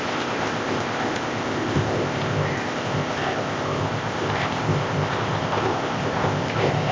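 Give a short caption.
Outboard motors of small skiffs running at speed, a steady low hum over the hiss of spray and wake water, with wind on the microphone.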